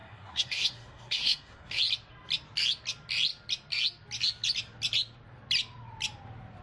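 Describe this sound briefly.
Fischer's lovebirds chirping.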